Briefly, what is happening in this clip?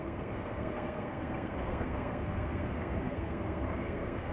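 Steady car road and engine noise heard from inside the cabin while driving at an even speed.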